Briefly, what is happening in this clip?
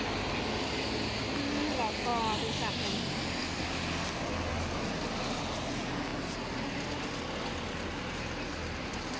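Street traffic noise with people talking in the background.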